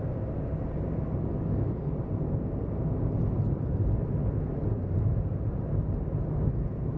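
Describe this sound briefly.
Steady engine and tyre noise of a car driving along a road, heard from inside the cabin.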